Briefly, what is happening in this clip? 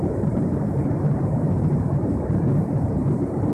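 Steady propeller and turboprop engine drone of an ATR 72-500 in cruise, heard inside the cabin beside the propeller.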